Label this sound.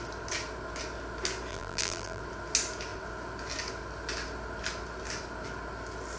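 spice mill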